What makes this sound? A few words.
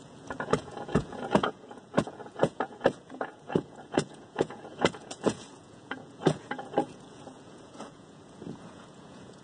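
bark peeling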